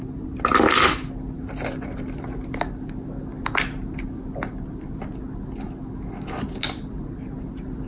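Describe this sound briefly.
Jeep Cherokee key fob and its key ring handled by hand: scattered small plastic clicks and key jangling.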